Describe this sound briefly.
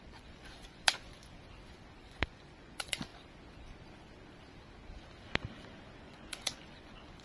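Scattered sharp clicks and taps, about nine of them at irregular intervals, over a faint steady hiss.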